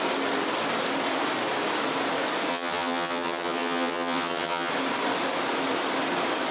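Colored pencil shading on paper: a steady, scratchy hiss of back-and-forth strokes.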